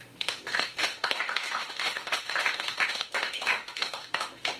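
A small audience clapping: a few people's hands, irregular claps starting just after the start and stopping at the end.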